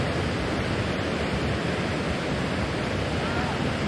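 Steady wind noise buffeting the microphone outdoors, a rushing hiss with a heavy low rumble, fading out at the very end.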